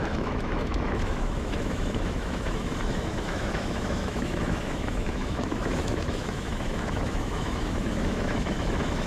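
Steady rush of wind on the camera's microphone mixed with the rumble of a mountain bike's Maxxis Minion tyres rolling fast over a dirt forest trail.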